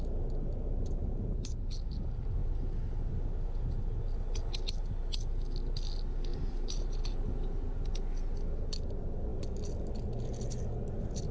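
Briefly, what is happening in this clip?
A steady low rumble throughout, with scattered light metallic clicks and jingles from fishing pliers and a lure's hooks as the lure is worked free from a largemouth bass's mouth.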